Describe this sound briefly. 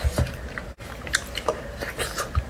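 Close-miked chewing and biting of roasted beef bone marrow, with wet mouth sounds and occasional clicks of a small metal utensil against the bone. The chewing comes in irregular bursts, a few of them louder.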